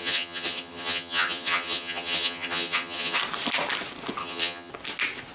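Crinkly plastic snack pouch being handled, giving irregular crackles and crinkles.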